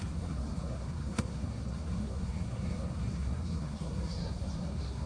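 Steady low rumble of distant road traffic. In the second half, a quick series of short, high, falling chirps from a small bird; two faint clicks come early on.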